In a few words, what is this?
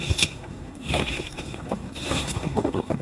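snow brush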